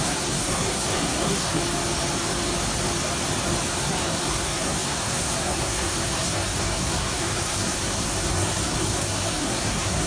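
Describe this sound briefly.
Narrow-web label printing press running at a steady speed: an even machine hiss with a faint steady hum.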